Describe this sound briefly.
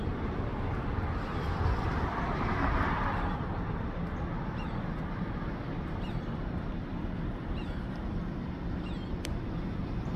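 Road traffic: a steady low rumble.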